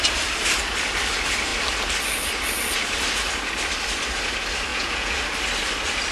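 Freight train wagons rolling past: a steady rumble of steel wheels on the rails, with scattered clicks as the wheels cross rail joints.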